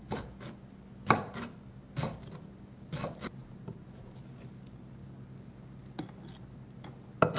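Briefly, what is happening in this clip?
Kitchen knife chopping kimchi on a wooden cutting board.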